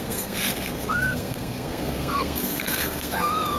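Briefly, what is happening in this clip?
Very young Persian kittens mewing.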